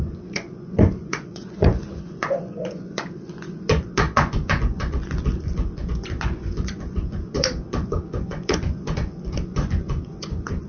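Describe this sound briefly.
Chocolate chip cookies being snapped and crumbled by hand over a plastic bowl: sharp, irregular crisp snaps.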